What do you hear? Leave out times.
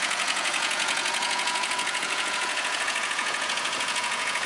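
Kubota B7000 compact tractor's diesel engine running steadily while driving the rear rotary tiller.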